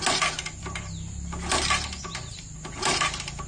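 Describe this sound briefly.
Bajaj Discover 100's single-cylinder four-stroke engine being cold-started after years of standing.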